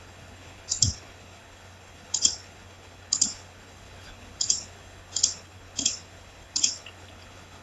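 Seven faint computer clicks, each a quick double tick, coming about once a second at an uneven pace: the clicks that step the on-screen chess game forward move by move.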